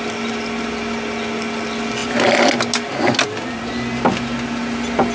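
TV-16 lathe running with a steady hum while a die cuts an M2.5 thread on a small spinning rod. About two and a half seconds in there is a brief scraping rush, followed by several sharp clicks, and the hum stops with a click near the end.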